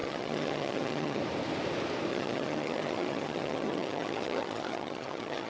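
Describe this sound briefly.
Ocean surf washing steadily on the shore, swelling a little now and then.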